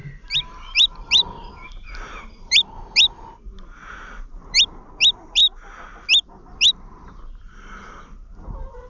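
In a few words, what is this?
chick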